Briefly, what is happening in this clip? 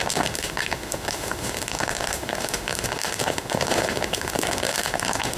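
A Kit Kat's plastic wrapper crinkling and crackling as it is handled and opened close to the microphone.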